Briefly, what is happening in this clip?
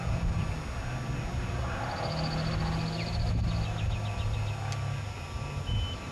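Rally car engine running steadily in the distance, faint under outdoor hiss.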